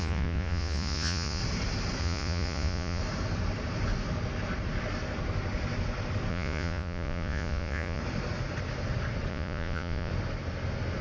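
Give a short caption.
Piper Cherokee 140's four-cylinder Lycoming engine and propeller droning steadily, heard inside the cabin together with the rush of airflow, on approach and landing.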